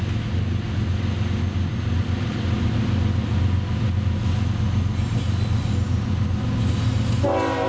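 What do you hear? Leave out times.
Loaded coal train's diesel locomotives, GE Evolution-series units and an EMD SD70MAC, passing close by with a steady low engine rumble.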